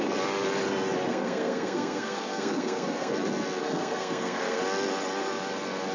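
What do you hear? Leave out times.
Small gas engine of lawn equipment running steadily, its pitch wavering slightly.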